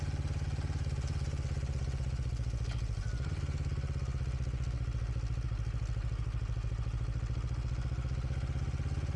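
Motorcycle engine running steadily as the bike rolls slowly along, a constant low drone that holds its pitch throughout.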